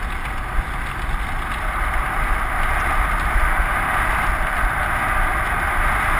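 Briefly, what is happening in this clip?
Wind rushing over an action-camera microphone and tyres rumbling on loose gravel during a fast downhill bike ride.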